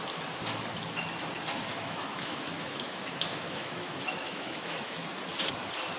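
Water dripping and splashing into puddles on a flooded concrete floor: a steady patter with a few sharper single drips.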